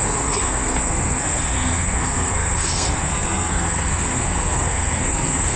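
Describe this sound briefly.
Steady high-pitched insect trilling over a low rumble of wind on the microphone, with a few brief faint knocks.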